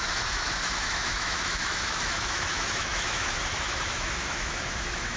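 Small waterfall pouring down a stone wall into a rock pool, a steady rush of splashing water that grows slightly fainter near the end.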